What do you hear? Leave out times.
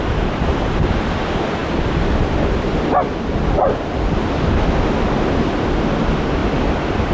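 Gulf of Mexico surf washing steadily up a sand beach, with wind buffeting the microphone.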